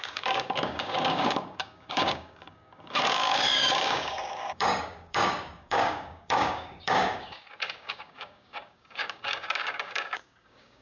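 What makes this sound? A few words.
power drill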